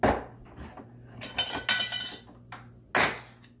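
Sharp metallic clinks and clatter of a steel food can and its cut-off lid being worked free and handled: a sharp click about a quarter second in, a run of ringing clinks around the middle, and another loud clatter a little after three seconds.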